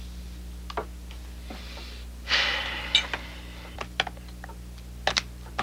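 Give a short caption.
Whisky poured from a glass bottle into a tall glass over ice cubes, with ice clinking during the pour; later, cola poured from a can into the glass, fizzing. Scattered sharp clicks and taps of glass and utensils run between the pours.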